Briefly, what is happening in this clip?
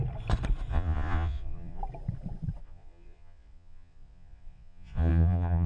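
Underwater breathing through a scuba regulator.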